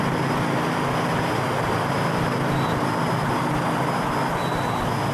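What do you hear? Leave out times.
A steady low hum and rumble, unbroken throughout, with three faint short high peeps.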